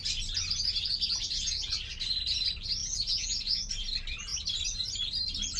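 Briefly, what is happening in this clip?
European greenfinches chirping and twittering without a break, a dense run of quick trills and chirps.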